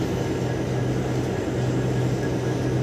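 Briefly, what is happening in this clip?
Diesel locomotive engine running steadily, a constant low drone heard inside the cab.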